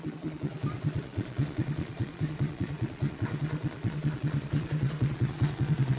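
Yamaha Sniper MX135 single-cylinder four-stroke engine, bored out to 177cc, idling with a steady train of firing pulses that grows a little louder near the end. It has just been brought back to life after four months of sitting unused.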